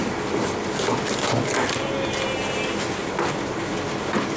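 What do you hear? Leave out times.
Packaging handled by hand.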